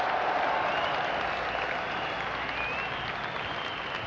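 Lecture-hall audience applauding steadily, loudest in the first second or two and tapering slightly toward the end.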